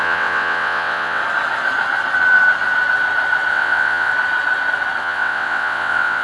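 A model locomotive's Tsunami sound decoder plays a GE diesel engine idling through its small speaker. A steady whine sinks slowly in pitch over the engine sound.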